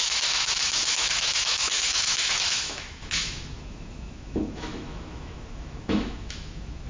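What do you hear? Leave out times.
Cloth rubbing on window glass and a knock.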